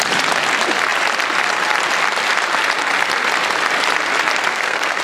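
A crowd applauding: dense, even clapping that holds steady.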